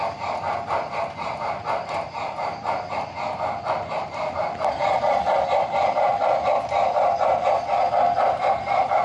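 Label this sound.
model train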